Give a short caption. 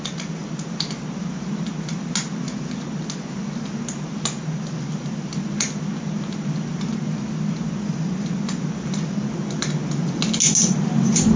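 Small clicks and taps of hand-held metal and plastic camera parts being worked apart, over a steady low hum.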